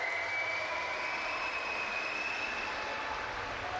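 Steady arena crowd noise: a continuous din of many spectators' voices, with a faint held shout or whistle-like tone above it.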